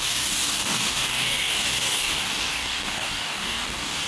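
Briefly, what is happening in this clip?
Rain hissing on a wet street.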